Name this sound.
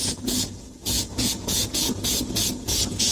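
spray can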